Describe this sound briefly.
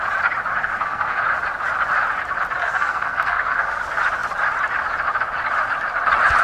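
Large chorus of wood frogs calling at a woodland pool: a dense, steady ruckus of overlapping croaks. It is the early-spring breeding chorus of the males.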